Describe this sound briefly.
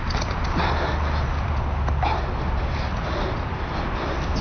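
Mountain bike riding fast down a dirt trail, heard from a camera on the rider: wind buffeting the microphone over the rumble of tyres on loose dirt, with the bike knocking and rattling irregularly over bumps and landings.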